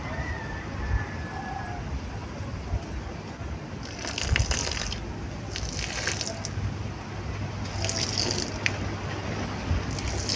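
Water poured from a plastic jug onto loose soil, splashing and soaking in, the splashing swelling and easing several times.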